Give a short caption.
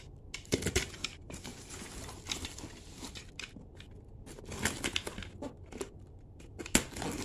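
Clear plastic wrap crinkling and tearing as it is pulled off a cardboard box, with irregular rustling and sharp knocks of the cardboard being handled.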